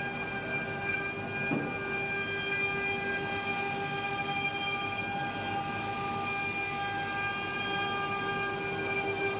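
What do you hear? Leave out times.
CNC wood router carving a relief into a wooden board: a steady, high whine at a constant pitch from the spindle and dust extraction, over a rushing noise of the cut.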